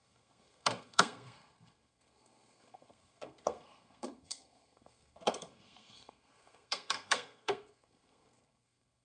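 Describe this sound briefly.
Irregular clicks and knocks of a screwdriver and a plastic plug being handled as a replacement plug end is fitted to a vacuum's power cord, coming in small clusters with short gaps between.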